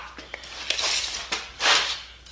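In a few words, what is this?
metal rim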